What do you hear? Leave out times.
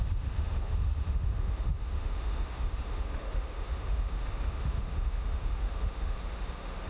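Fluctuating low rumble on an outdoor microphone, like wind, under a steady electrical hum.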